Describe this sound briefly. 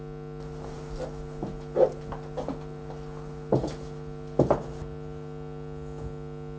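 Steady electrical mains hum with a few brief knocks.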